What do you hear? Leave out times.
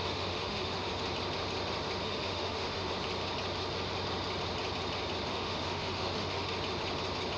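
Diesel-electric locomotive engine idling close by, a loud, steady low rumble that stays even throughout.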